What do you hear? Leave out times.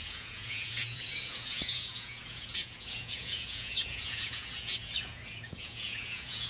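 A group of budgerigars chattering and warbling, a dense, unbroken stream of quick chirps and twitters. This is the courting warble of male budgies calling to females, the kind of chorus played to bring budgies into breeding condition.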